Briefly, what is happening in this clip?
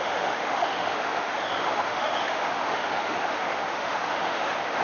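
Stream water rushing steadily, with faint short high chirps repeating at a steady pace above it.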